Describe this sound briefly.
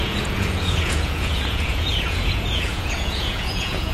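Small birds chirping in quick, repeated calls over a steady background hiss.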